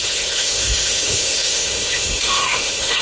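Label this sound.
frying pan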